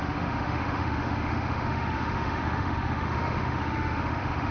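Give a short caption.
Wood-Mizer LX150 portable bandsaw mill's engine running steadily.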